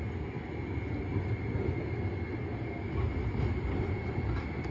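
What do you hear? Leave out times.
Amsterdam GVB tram passing close by: a steady rolling rumble with a thin, steady high-pitched tone held over it.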